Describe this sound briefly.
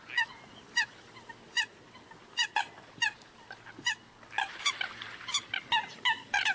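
Eurasian coots calling in a dense, overlapping run of short, sharp calls, several birds at once, some calls bending upward in pitch.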